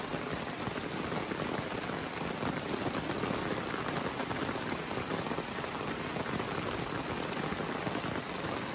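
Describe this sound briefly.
Heavy rain falling steadily: a dense, even hiss flecked with countless drop impacts.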